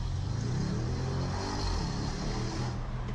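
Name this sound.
car engine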